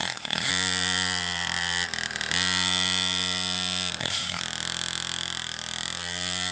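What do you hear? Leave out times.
Small 50cc two-stroke mini dirt bike engine revving, its pitch rising and falling over and over in quick blips and longer pulls.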